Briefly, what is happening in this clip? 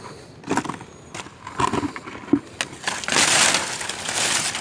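Footsteps crunching over dry leaf litter and loose stones, with leaves rustling as plants are brushed aside, in three bouts. A few sharp knocks or snaps stand out.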